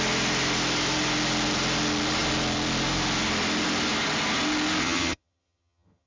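Power drill running with a steady whine, its bit wiggled around in a drilled hole in the steel ammo can to widen it. It cuts off abruptly about five seconds in.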